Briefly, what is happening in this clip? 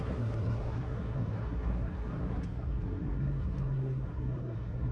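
BMW N55 turbocharged inline-six, swapped into an E46, pulling under acceleration, heard from inside the cabin.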